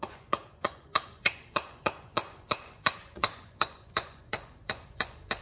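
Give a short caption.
Rubber mallet tapping an oiled steel wrist pin through an LS V8 piston and connecting rod small end.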